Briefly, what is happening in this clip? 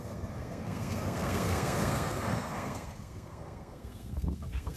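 Electric off-road buggy driving on gravel, mostly tyre rumble and crunch with wind buffeting the microphone.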